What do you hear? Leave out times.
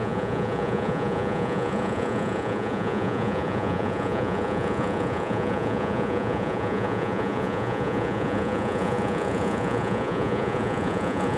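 Heavy truck's diesel engine running steadily and slowly growing louder.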